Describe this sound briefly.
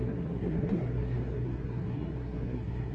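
Tugboat diesel engine running steadily: a loud, low drone with a constant hum.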